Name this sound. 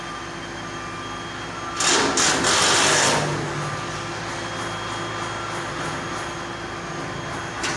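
machinery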